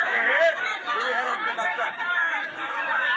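Several people talking loudly over one another, a tangle of overlapping voices.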